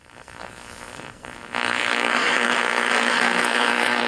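A click as the Hallicrafters S-38D tube receiver is switched on, then a faint hiss that slowly rises as the set warms up. At about two seconds loud shortwave static with a steady hum underneath comes up through its speaker.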